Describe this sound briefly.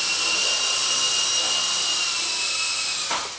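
Double Horse 9100 toy RC helicopter's small electric motors and rotors whining steadily in flight.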